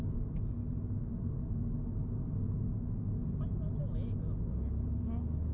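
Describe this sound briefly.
Road and engine noise inside a moving car's cabin: a steady low rumble, with an engine hum that shifts pitch a few times.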